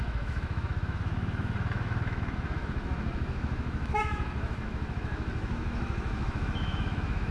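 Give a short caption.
Motor scooter riding slowly through traffic, its engine running under a steady low rumble of wind on the microphone.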